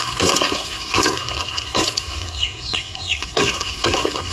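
About six sharp snapping cracks spread through, with a quick run of short, falling, high peeps from a bird in the middle.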